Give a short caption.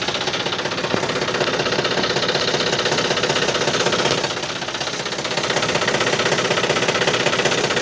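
John Deere 5050D tractor's three-cylinder diesel engine running steadily.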